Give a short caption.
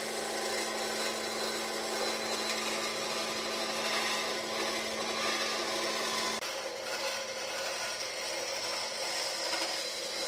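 Bench bandsaw running with a steady motor hum, its blade cutting through thick wood as the piece is fed along a curve.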